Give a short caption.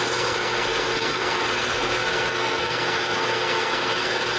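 Metal lathe running under power while a carbide-insert tool turns down a metal spacer held on an arbor, making a steady machine hum with several held tones over the hiss of cutting. The high tones shift slightly a few times.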